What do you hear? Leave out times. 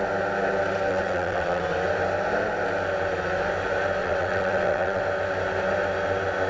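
DJI Phantom quadcopter's electric motors and propellers whirring steadily, heard close up from the GoPro mounted on the drone. The pitch wavers slightly up and down as the motors adjust their speed in flight.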